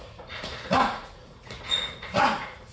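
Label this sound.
punching bag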